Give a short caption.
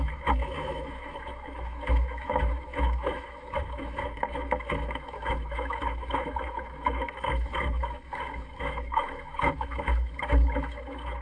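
Wind buffeting the microphone of a camera mounted on an Optimist sailing dinghy under way, a gusty rumble throughout, with water rushing and slapping along the hull.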